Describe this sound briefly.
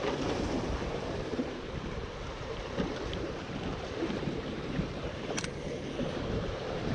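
Sea waves surging and washing against breakwater boulders, with wind buffeting the microphone.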